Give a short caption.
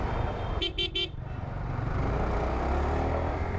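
Motorcycle engine running in traffic.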